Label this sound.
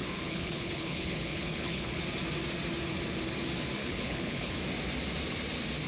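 jet engine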